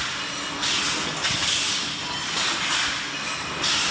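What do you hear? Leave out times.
Automatic cup packaging and counting machine running.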